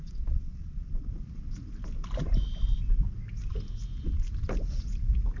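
Wind rumbling on the microphone over water lapping against a fishing boat, with scattered small knocks and a brief high whir about two and a half seconds in.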